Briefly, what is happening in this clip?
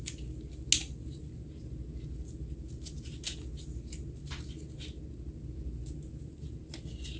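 Small, sharp plastic clicks and scrapes as a little circuit board is prised and slid out of a white plastic tube part of an Apple keyboard.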